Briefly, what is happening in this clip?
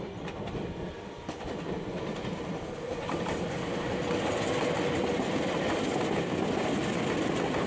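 Meitetsu six-car electric train, a 3100 series leading a 2000 series μSKY, pulling out of the station and running past. It grows steadily louder as it nears, with its wheels clattering over the rail joints and points.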